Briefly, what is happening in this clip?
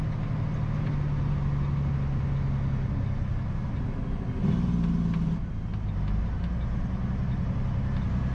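Kenworth W900 dump truck's diesel engine running steadily under way, heard from inside the cab.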